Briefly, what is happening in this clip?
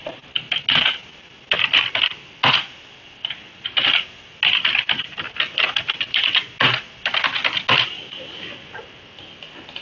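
Computer keyboard typing: irregular runs of keystrokes with short pauses between them.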